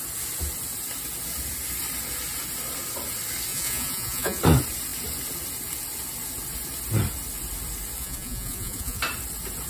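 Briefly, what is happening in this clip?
Burger patties sizzling in a frying pan, a steady high hiss, with a few scattered clinks and scrapes of a metal spatula against the pan.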